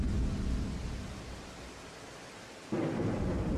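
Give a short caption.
Thunder rumbling over steady rain: one rumble fading early on.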